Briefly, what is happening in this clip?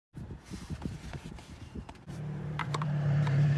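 Engine oil filler cap being handled and screwed back on, with small scrapes and clicks.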